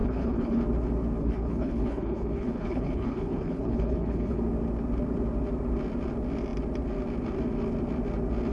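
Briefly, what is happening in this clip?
A Cessna 172SP's four-cylinder Lycoming IO-360 engine and propeller running with a steady, unbroken drone, heard from inside the cockpit.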